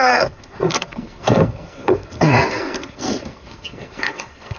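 Wordless voice sounds: a short exclamation at the start and two calls that fall in pitch, among scattered knocks and clicks.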